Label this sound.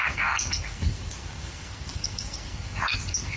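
cockatiel chick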